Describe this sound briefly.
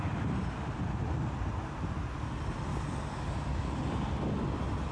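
City street traffic.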